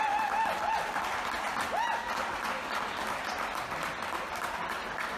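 Audience applauding with dense, steady clapping. A high wavering cry rises over the applause at the start, and a shorter one comes about two seconds in.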